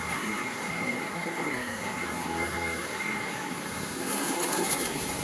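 Sanitaire Heavy Duty commercial upright vacuum running steadily on carpet, its motor hum carrying a steady whine. A spell of crackling about four seconds in, as grit is sucked up.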